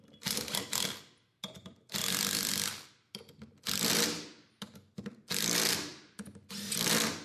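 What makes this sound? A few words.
impact driver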